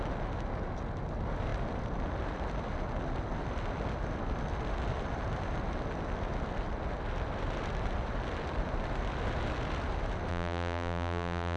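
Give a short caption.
Wind rushing and buffeting over the onboard camera microphone of a model aircraft in flight: a loud, steady rush of noise heaviest in the low end, with a faint steady high whine running under it.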